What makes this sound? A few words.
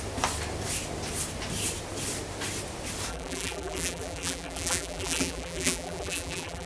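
paintbrush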